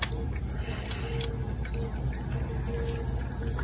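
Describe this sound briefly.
Feral tabby cat eating wet food from a plate: faint, irregular wet clicks of chewing and licking.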